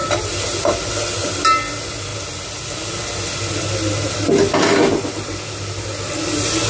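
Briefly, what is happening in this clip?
Chopped tomatoes and spices sizzling in oil in a metal pot, with a spoon scraping and clinking against the pot as the mixture is stirred.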